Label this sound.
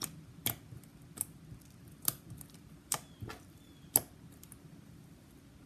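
slime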